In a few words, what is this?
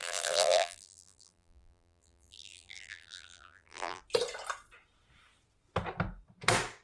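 water tap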